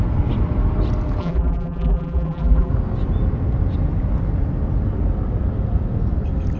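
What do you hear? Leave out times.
Steady outdoor background noise: an even low rumble with a few short high chirps scattered through it.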